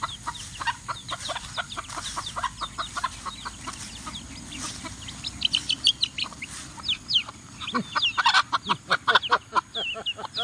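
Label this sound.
chicken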